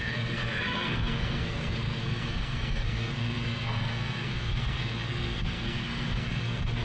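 A horse whinnies once, a quavering call about half a second in, over a steady low rumble.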